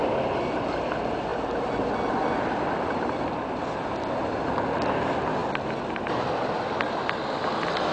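Steady noise of passing traffic, with a few sharp clicks in the last three seconds.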